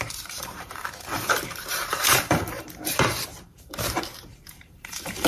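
A cardboard and plastic yo-yo box being handled and pulled open, with irregular rustling and crackling and a few sharp knocks about halfway through.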